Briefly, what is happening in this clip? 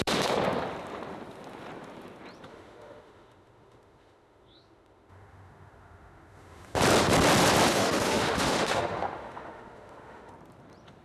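A big bundle of paper firecrackers going off all at once.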